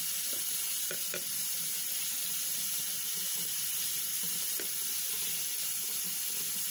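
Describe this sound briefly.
Water running steadily from a tap onto a paintbrush's bristles and splashing into a sink, with a few short clicks and splashes scattered through it as the brush is worked under the stream.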